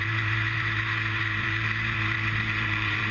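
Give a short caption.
Steady drone of a small aircraft's motor, heard from a camera mounted on the aircraft, holding an even pitch with a steady high whine over it.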